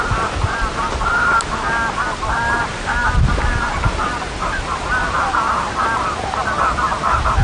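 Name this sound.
goose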